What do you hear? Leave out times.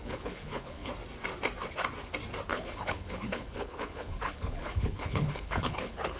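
Close-miked chewing and mouth sounds of someone eating fried rice: an irregular run of soft smacks and clicks, mixed with the light scrape of fingers gathering rice on a plate.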